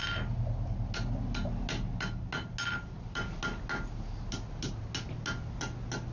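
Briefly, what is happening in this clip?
Hand hammer striking a red-hot metal bar against the edge of an anvil to neck it down.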